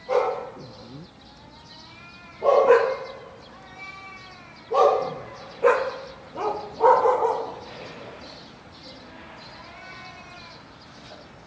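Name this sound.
cat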